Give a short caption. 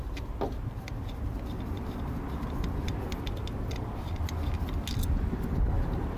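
Ratchet and metal hand tools clicking and clinking on a car engine.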